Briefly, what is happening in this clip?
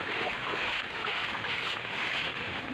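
Water splashing in shallow floodwater on a road.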